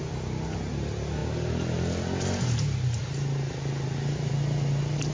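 Steady low hum of an engine running, with a few faint clicks.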